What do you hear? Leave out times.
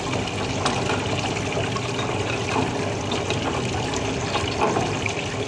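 Coolant water streaming and splashing from a pipe over the spiral wire-forming die of a chain link fencing machine into its tray.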